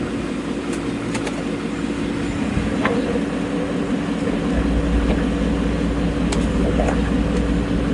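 A vehicle engine idling steadily, an even low hum that grows a little fuller about halfway through, with a few light clicks.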